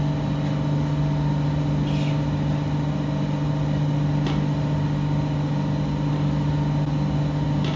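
Steady electric hum of running chocolate-kitchen machinery. A few faint light ticks come from a palette knife spreading a thin coat of tempered chocolate over the ganache slab and its metal frame.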